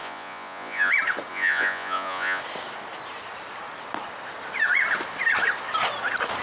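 Birds calling in two bouts of quick, wavering chirps, about half a second in and again around four and a half seconds in, with a single sharp click in between.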